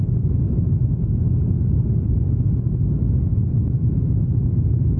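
Steady, loud low rumble inside an airliner cabin, heard from a window seat over the wing during final approach.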